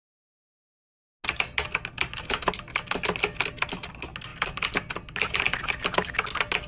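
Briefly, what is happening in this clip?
Rapid clicks like typing on a keyboard, in runs broken by short pauses.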